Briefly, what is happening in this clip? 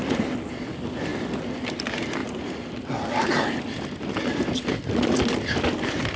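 Mountain bike rolling fast down a dusty dirt trail: tyres crunching over loose dirt and the bike rattling, with a few sharp knocks.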